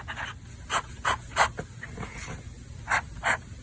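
Platinum fountain pen with a medium nib scratching across Hobonichi grid paper in about six short, quick strokes.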